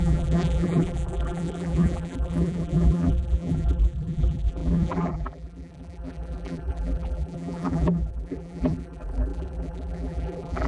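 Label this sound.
wind and water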